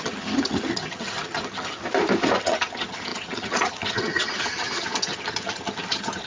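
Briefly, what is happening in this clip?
Metal ladle stirring and scraping in a pan on a wood-fired mud stove, with many small clicks of metal on metal and a few louder clatters of utensils.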